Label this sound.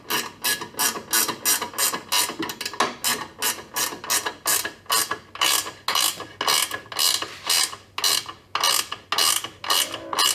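ratchet wrench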